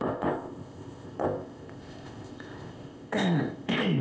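A man clearing his throat, two short sounds a little over three seconds in, after a few brief, quieter sounds earlier.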